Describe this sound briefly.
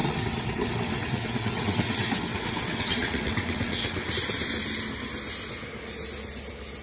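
Multiple-unit passenger train passing at speed.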